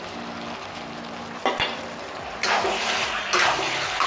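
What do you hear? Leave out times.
Thick potato, pea and paneer curry sizzling softly in a kadhai.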